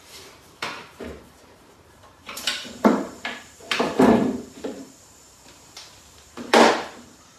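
Clunks and knocks of a tool and metal fittings being handled at a domestic gas meter while a test hose is connected for a gas tightness test: a scattered run of short knocks, the loudest one near the end.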